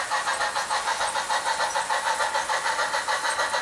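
HO-scale model train running, a fast, even pulsing of about six beats a second over a steady hum.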